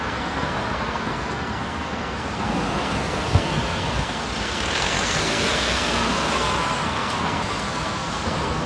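City street traffic: a steady hum of cars, with one car passing close, swelling and fading, about halfway through. A single short thump a little before it.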